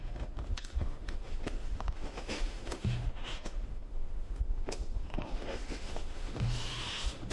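Close-miked eating sounds from a lapel microphone: wet mouth clicks and smacking while chewing soft cream cake, mixed with a metal spoon tapping and scraping across the plate. The clicks come thick and irregular.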